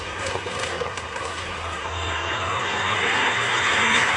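MAN multi-axle dump truck driving past close by on gravel: a low engine hum under tyre and road noise that grows louder to a peak near the end as the truck passes.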